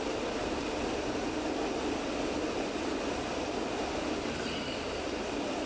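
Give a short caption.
Steady hum of a car idling at a standstill, heard from inside the cabin.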